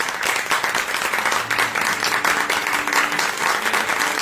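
A group of people applauding, many overlapping claps that start all at once and keep going steadily.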